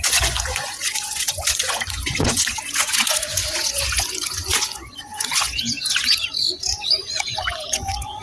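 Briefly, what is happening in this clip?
Water dripping and trickling as wet water hyacinth and a mesh fishing net are lifted and handled, with a few sharp knocks.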